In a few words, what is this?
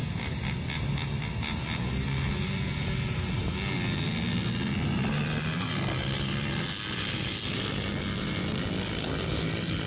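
ATV engine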